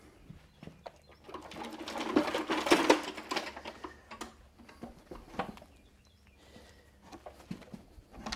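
Shuffling and scraping on a concrete floor for a couple of seconds, then scattered knocks and clicks as a draft horse's hind hoof is lifted and set on a plastic hoof stand.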